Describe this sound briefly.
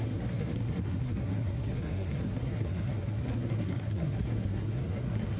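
Boeing 777-300ER's GE90 turbofan engines and airflow heard inside the passenger cabin on approach: a steady, even rumble with a faint whine over it.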